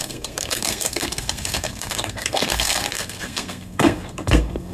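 Trading-card pack wrapper crinkling and crackling as it is torn open and the cards are slid out: a rapid string of small clicks, with three louder snaps near the end.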